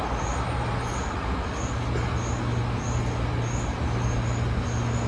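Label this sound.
machine hum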